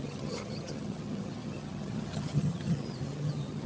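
Rural outdoor ambience: a steady low background hiss with a few faint bird chirps, and a couple of dull low thumps about two and a half to three seconds in.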